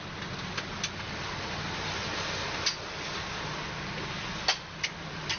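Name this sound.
machinery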